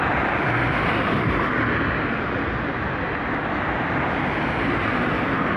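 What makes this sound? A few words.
road traffic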